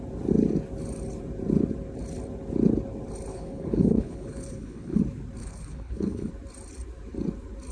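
Domestic cat purring contentedly while being held, the purr swelling and easing in a steady rhythm of about one swell a second with its breathing.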